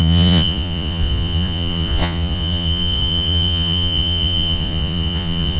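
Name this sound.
cricket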